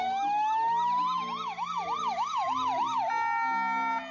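Ambulance sirens sounding together: one wails in a slow rise and fall while another yelps rapidly up and down, about three sweeps a second. A little past three seconds they change to steady held tones, and they get quieter near the end.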